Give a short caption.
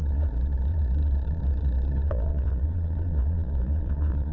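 Steady, loud, low wind noise on a bicycle-mounted action camera's microphone while riding along a paved path, with a few faint ticks.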